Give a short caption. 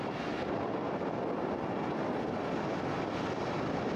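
Wide-body jet airliner's engines giving a loud, steady rush of jet noise.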